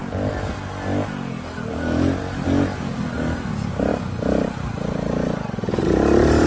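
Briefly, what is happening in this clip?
Honda CD70's small single-cylinder four-stroke engine being revved hard on the move.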